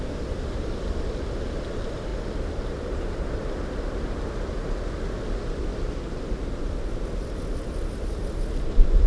wind above the quarry - through tree crowns, spoken words - ”pokopališče zapuščenih kamnov”